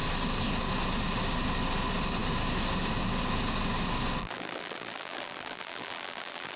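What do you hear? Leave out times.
Storm surf: large waves breaking and churning on the shore in strong wind, with heavy wind buffeting on the microphone.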